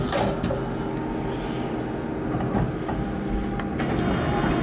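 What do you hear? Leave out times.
Paper rustling and a few knocks as a sheet is handled on a copier's glass.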